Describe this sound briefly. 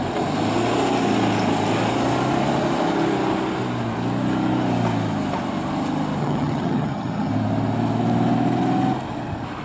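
A Citroën 2CV's air-cooled two-cylinder engine revs up and down as the car weaves through a cone slalom on asphalt.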